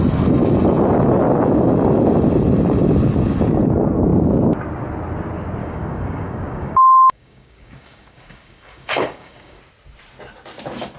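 Rushing wind noise on the microphone for about five seconds, with a thin high-pitched whine over the first four, then dying away. A short single beep at one steady pitch comes about two-thirds of the way through, followed by quieter sound with one brief click.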